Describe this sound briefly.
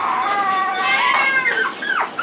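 Small puppy whining.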